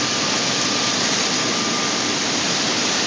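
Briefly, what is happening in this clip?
Steady rush of fast-flowing river current, an even unbroken hiss of moving water.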